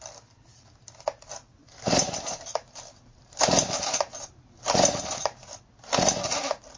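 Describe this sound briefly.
Stihl S10 two-stroke chainsaw being pull-started.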